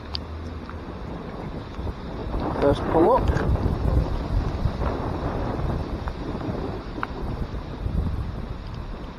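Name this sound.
wind noise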